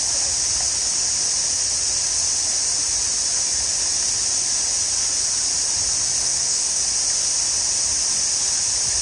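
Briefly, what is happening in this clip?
Steady high insect drone over a low outdoor rumble.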